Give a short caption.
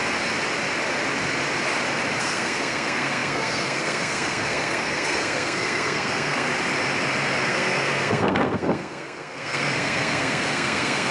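Loud, steady din of bottling-plant machinery on a factory floor, with a few faint high steady tones in it.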